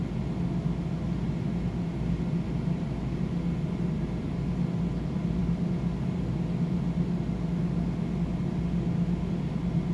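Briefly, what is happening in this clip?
Bombardier M7A electric multiple-unit train standing at a platform, its onboard ventilation and electrical equipment running with a steady low hum and rush of air, with faint steady whines above it.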